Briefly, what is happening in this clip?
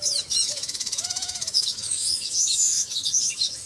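A colony of baya weavers chattering and chirping, the dense high-pitched chorus swelling and fading in long stretches. Beneath it, a lower, short call repeats in small groups throughout.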